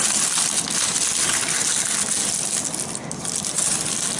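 Aluminium foil crinkling and crackling as it is crumpled and pressed by hand around the bone end of a roast chicken leg.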